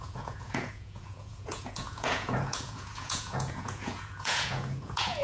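Mixing two-part liquid foam in a container: a stick knocking against the container in sharp, irregular taps, the loudest a little past halfway, with a short falling squeak near the end.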